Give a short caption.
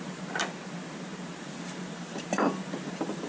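Metal parts clinking and knocking against steel as they are handled and set down.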